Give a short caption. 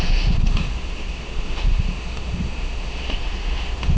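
Low rubbing and handling noise from hands working a small diecast toy-car chassis and its wheels, with a few faint clicks.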